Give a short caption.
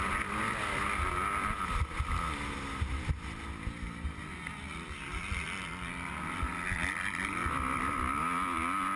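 Motocross bike engine running hard under the rider, its note rising and falling repeatedly with the throttle.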